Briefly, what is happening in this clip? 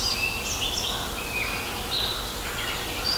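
Birds singing and chirping, many short calls and trills one after another, over a steady low background noise.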